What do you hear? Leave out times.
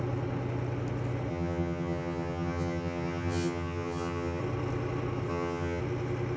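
An engine idling with a steady low hum.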